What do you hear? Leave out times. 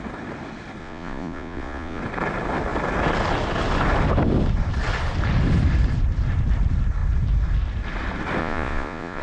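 Wind buffeting the microphone at speed down a groomed ski slope, with the hiss and scrape of edges on packed snow swelling with each turn.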